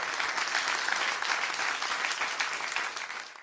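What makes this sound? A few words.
audience applause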